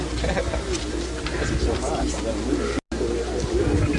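Low murmur of a seated outdoor crowd's chatter over a steady low hum. The sound cuts out completely for an instant about three seconds in.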